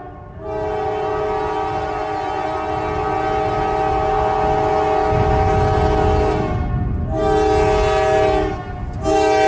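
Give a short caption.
Norfolk Southern diesel freight locomotive's air horn blowing the grade-crossing pattern of long blasts with a short one before the last, over the low rumble of the locomotives working hard up a grade.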